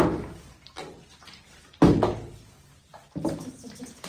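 A plastic bottle with water in it thuds down on a rug twice, about two seconds apart, the water sloshing inside after each landing.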